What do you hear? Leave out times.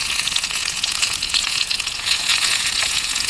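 Food frying in a pan: a steady sizzle dense with fine crackling spits.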